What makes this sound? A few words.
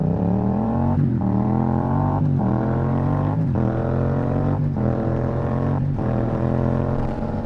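motorcycle engine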